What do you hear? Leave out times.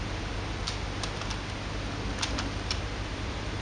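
A handful of scattered light plastic clicks and taps from a hand-held LEGO Technic gearbox as its parts are moved, over faint steady hiss.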